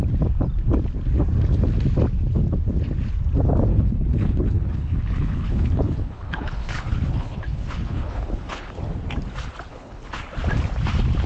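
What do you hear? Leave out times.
Wind buffeting the microphone as a loud, steady low rumble.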